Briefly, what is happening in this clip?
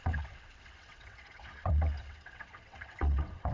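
Wind-driven chop slapping against a small boat's hull.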